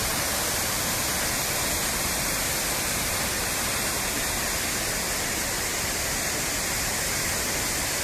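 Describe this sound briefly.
Mountain stream rushing steadily over boulders.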